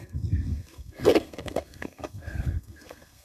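A man breathing hard with exertion while scrambling over granite: irregular heavy breaths mixed with rubbing and bumping of the phone against hand and rock.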